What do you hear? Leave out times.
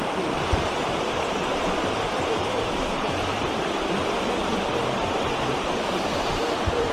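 Loddon River flowing: a steady rush of running water.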